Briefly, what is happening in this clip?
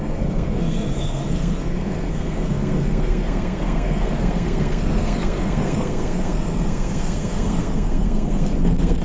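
Cabin noise inside an intercity coach driving at high speed: a steady, loud, deep engine drone mixed with road and tyre noise.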